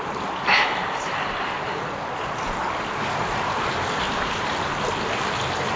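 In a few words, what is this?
door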